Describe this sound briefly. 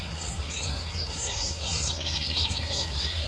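African wild dogs twittering: three bursts of rapid, high-pitched, bird-like chirps, the social call of a pack greeting and milling together. A steady low hum runs underneath.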